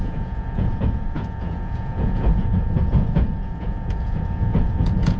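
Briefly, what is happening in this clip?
Inside the cabin of a 651 series limited express electric train as it pulls out and gathers speed.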